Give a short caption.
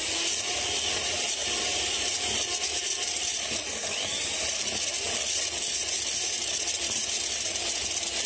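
Hand-held electric mixer running steadily, its twin beaters whisking a thick cake batter in a glass bowl.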